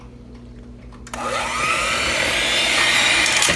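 Electric hand mixer switched on about a second in, then running steadily with its beaters churning softened butter in a bowl.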